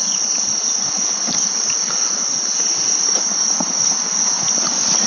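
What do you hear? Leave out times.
Steady high-pitched insect chorus, like crickets.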